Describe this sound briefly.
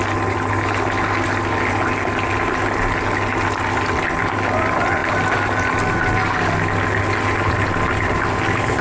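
Raw-mince kebab patties shallow-frying in oil in a pan over a low flame: a steady sizzle with fine crackles of spattering oil.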